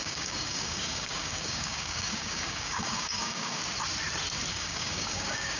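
Steady rain falling on leaves, an even hiss sprinkled with small sharp drip ticks; the loudest ticks come about three seconds in and again near the end.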